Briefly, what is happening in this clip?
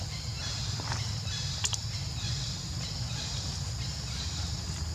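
Steady chorus of insects, a high buzz that pulses evenly, over a low steady rumble, with a few faint clicks.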